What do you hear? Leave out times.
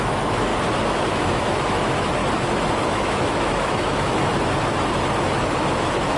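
Steady running noise of idling diesel semi trucks, an even rumble and hiss with a low hum that does not change.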